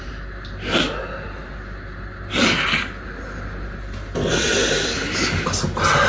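People sniffling and crying: sharp sniffs through the nose about half a second in and again just under two and a half seconds in, then a longer stretch of heavy, snuffly breathing with a short sob near the end.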